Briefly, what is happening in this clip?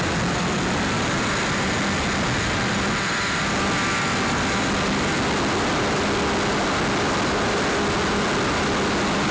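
Hangar 9 Alpha 60 RC model airplane's motor and propeller running steadily in flight, heard from a camera mounted on the plane, mixed with loud wind rush.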